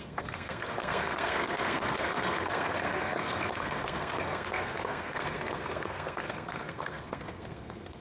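A group of people applauding, starting about half a second in and dying away near the end.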